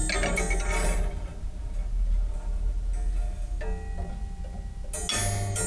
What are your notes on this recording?
When I arrived in my B&B for the Tuned City workshops, I noticed the amazing sounds of the wardrobe and the mismatched hangers inside it. I immediately documented the sounds of these coathangers inside this nice creaky old wardrobe, knowing that as soon as I put my clothes inside it, the soundwaves will not be as resonant. Recorded with SP-TFB-2-80018 Sound Professionals Low Noise In-Ear Binaural Microphones, hung over the bar inside the wardrobe where the coathangers hang, so as close to the sound source as possible.